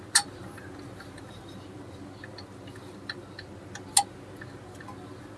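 Sharp metallic clicks and light taps of hand tools and metal parts being handled at a car's drive shaft and bracket. Two loud clicks come near the start and one about four seconds in, with scattered smaller ticks between, over a faint steady hum.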